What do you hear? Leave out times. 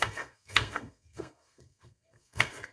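A knife chopping raw pumpkin into cubes on a wooden cutting board.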